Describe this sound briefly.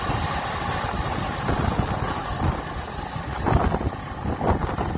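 Gale-force wind buffeting the microphone over rough sea surging and breaking against the harbour rocks.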